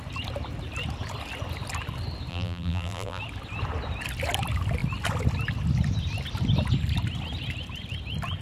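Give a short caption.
River water lapping against a mud bank under an uneven low rumble, with small splashy clicks.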